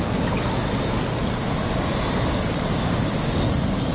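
Steady wind noise rumbling on the microphone outdoors, with no distinct sound from the model boat standing out.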